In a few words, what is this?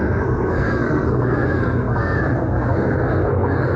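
bird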